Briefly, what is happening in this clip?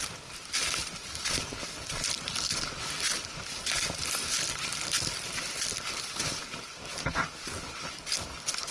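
Footsteps crunching through dry fallen leaves on a forest path at a steady walking pace.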